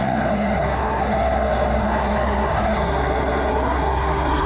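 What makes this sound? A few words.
power sprayer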